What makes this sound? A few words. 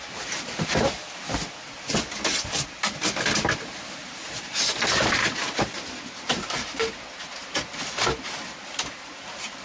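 clicks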